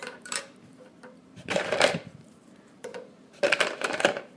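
Small hard plastic craft pieces (fused perler beads) clattering and rustling as they are handled, in three short bursts about a second and a half apart.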